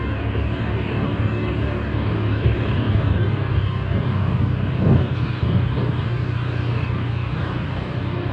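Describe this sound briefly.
Small motorcycle engine running steadily while riding, with road and wind noise, and a few brief bumps along the way.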